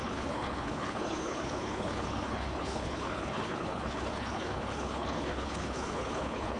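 Cercanías commuter train running through the station with a steady loud rumble, with a few short high squeals scattered through.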